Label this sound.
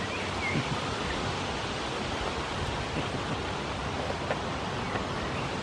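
ambient noise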